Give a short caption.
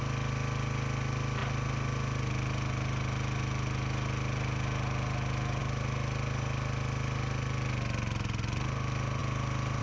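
Gas log splitter's small engine running steadily at a constant pitch.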